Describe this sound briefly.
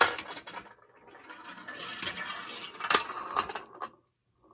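A metal marble rolling through a plastic marble run: a continuous rolling rattle broken by sharp clacks as it drops from piece to piece and circles the bowls.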